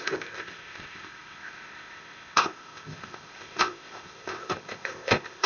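Four sharp clicks and taps of small plastic makeup containers being handled and set down, as concealers are picked through.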